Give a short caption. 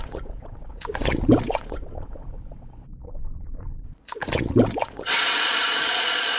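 Water gurgling and sloshing around a toy submarine pushed along a pond bottom by hand, heard underwater as a low rumble with a few sharp gurgles.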